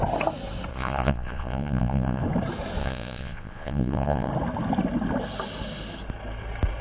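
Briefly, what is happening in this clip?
Underwater audio of a scuba diver breathing through a regulator.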